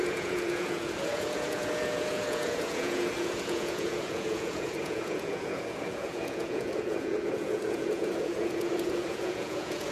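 O-scale model freight trains rolling past on three-rail track, with a continuous rumble of wheels and a steady hum whose pitch steps up about one and a half seconds in and back down over a second later.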